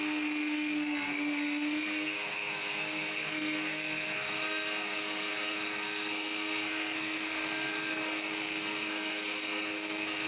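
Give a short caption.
Dremel rotary tool running at a steady speed, spinning a brass lock key pin in its collet while a pin-vise drill bit bores a hole down the pin's centre.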